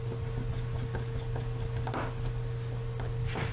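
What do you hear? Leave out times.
Small screwdriver and fingertips ticking and tapping on the tiny screws and metal flex-connector plate of an iPhone 4s as its four screws are taken out: a scattering of sharp clicks.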